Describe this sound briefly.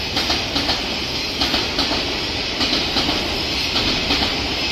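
Odakyu Line electric commuter trains running past on the multi-track line.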